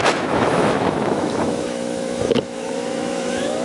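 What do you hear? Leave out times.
Motorcycle engine heard from the rider's seat, first with wind noise as the bike slows.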